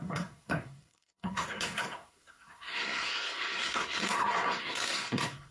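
Plastic K'nex pieces clicking and knocking on a wooden table: a few short knocks as a built piece is set down, then a longer clattering rattle, with some sharper clicks, as loose pieces are picked through by hand.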